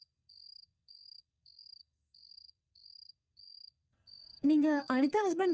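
A cricket chirping steadily, short even chirps about three every two seconds. A loud voice breaks in over it after about four and a half seconds.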